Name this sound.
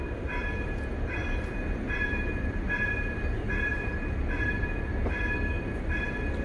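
crossing bell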